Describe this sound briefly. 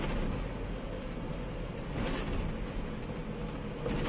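Truck engine and road noise heard from inside the cab as the truck slows.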